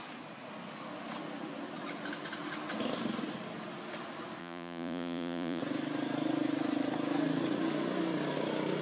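A motorcycle engine running, its steady drone coming in about halfway through and growing louder before it cuts off near the end.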